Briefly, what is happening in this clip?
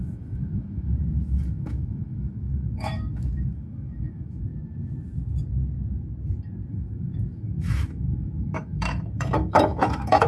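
Metal engine parts and hand tools clinking and tapping against each other.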